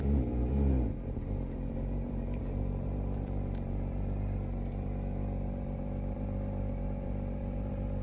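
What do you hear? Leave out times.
Porsche 992 GT3's 4.0-litre flat-six idling steadily as the car creeps backwards down trailer loading ramps.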